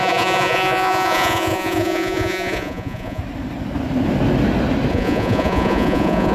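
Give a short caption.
Diesel freight locomotive horn sounding the grade-crossing signal: two long blasts, one short and a final long one, over the building rumble of the approaching locomotives.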